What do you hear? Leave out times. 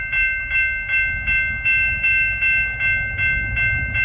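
A railroad grade-crossing bell rings steadily with an even repeating strike while BNSF diesel freight locomotives approach.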